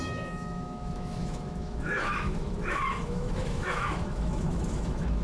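Low rumble of a GTL8 tram running, with a ringing chime at the start that fades over about two seconds, then three short animal calls about a second apart.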